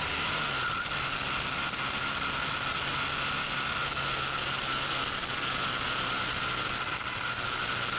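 Motorcycle engine running at steady cruising speed, under a heavy rush of wind on the microphone, with a steady high whine over it.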